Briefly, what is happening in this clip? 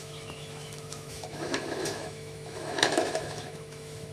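Metal offset spatula spreading whipped cream-cheese frosting over a cake top.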